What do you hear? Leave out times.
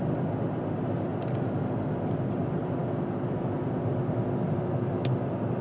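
Road noise inside a moving car on a paved highway: a steady drone of engine and tyres.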